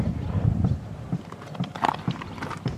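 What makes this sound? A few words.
footsteps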